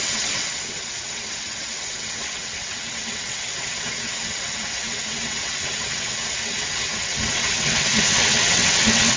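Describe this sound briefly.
Dyson Airwrap hot-air styler running steadily, its fan blowing a continuous airy hiss with a faint high whine as it dries a section of hair wound on the barrel.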